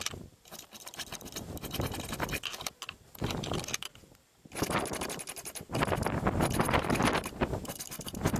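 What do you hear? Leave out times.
Spokeshave shaving a curved wooden table leg.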